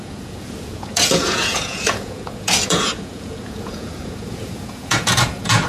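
Wire spider skimmer stirring dry pasta in a stainless steel stockpot, the metal mesh scraping and clinking against the pot in short bursts, with a quick run of clinks near the end.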